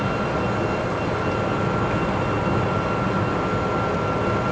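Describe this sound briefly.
Cabin noise of a Citroen Ami electric city car driving at about 28 mph on wet roads in heavy rain: steady road and tyre noise with the heater fan running, and a thin steady whine.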